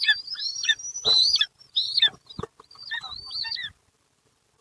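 Young long-legged buzzards calling at the nest: a rapid series of thin, high-pitched calls, many sliding down in pitch, that cuts off abruptly about four seconds in.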